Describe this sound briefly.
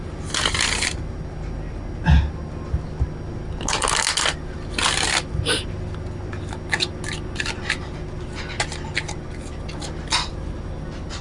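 An oracle card deck being riffle-shuffled by hand.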